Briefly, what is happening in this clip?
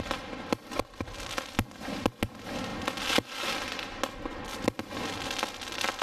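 Aerial fireworks display: shells launching and bursting in quick succession.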